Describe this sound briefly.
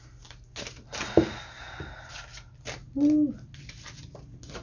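A tarot deck being shuffled by hand: quick papery snaps and card slides.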